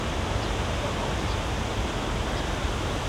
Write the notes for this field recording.
place revisited: spring Sunday early evening, (SD702, AT BP4025)